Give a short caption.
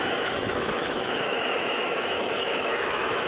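Gas torch burning steadily while it heats a heat-shrink sleeve on a medium-voltage XLPE cable joint, shrinking it down onto the core.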